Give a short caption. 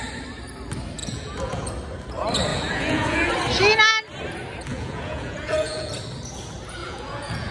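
Basketball game sounds in a gym with a reverberant hall: the ball dribbling on the hardwood floor under a mix of players' and spectators' voices.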